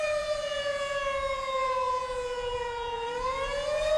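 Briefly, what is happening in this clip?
Federal Signal 2001-130 outdoor warning siren sounding the Attack signal, its rotator broken so the horn does not turn. The pitch climbs quickly.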